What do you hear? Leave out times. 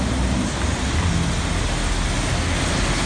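Mercedes-Benz Citaro city buses passing on a wet street.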